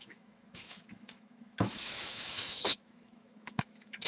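Sheet of paper sliding across a desk: one even hiss about a second long, followed near the end by a light knock and a short rustle.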